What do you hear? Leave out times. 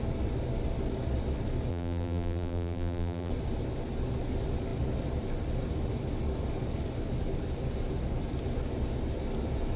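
Steady low drone of a semi truck's diesel engine and tyres rolling on a snow-packed highway, heard from inside the cab at cruising speed.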